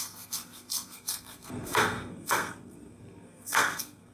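Kitchen knife chopping spring onion on a wooden cutting board: a few light taps of the blade on the board, then three louder knocks.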